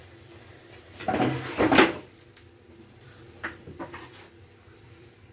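Metal frying pan dragged and clattered across the gas hob's pan supports, a loud scrape for just under a second, followed by a few light knocks.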